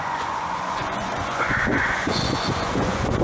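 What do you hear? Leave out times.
Outdoor background noise that grows louder.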